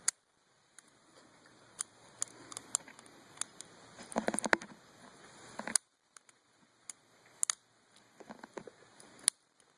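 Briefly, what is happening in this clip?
Lock pick and tension wrench working the keyway of a four-pin Chateau padlock with three spool pins during single-pin picking: faint, irregular small metallic ticks and clicks.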